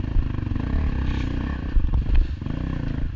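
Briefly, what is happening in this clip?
Enduro dirt bike engine running under way, the revs rising and falling continually as it is ridden along a dirt trail, with clatter from the bike.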